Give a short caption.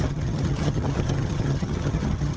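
Porsche Cayman GTS's 3.4-litre flat-six running at speed on a race track, heard from inside the cabin with heavy road and wind noise. The sound is steady throughout.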